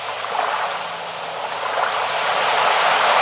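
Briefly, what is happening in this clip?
Small waves washing up onto a sandy beach: a hiss of surf that fades after the opening wash.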